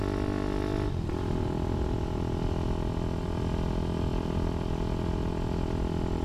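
Grom-clone mini motorcycle's small single-cylinder engine running steadily under way. The pitch dips briefly about half a second in, then picks up and holds.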